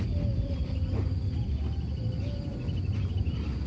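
Insects chirping in a steady high trill with fine rapid pulses, over a constant low rumble.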